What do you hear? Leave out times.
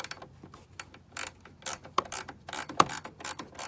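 Hand wrench being worked on nuts.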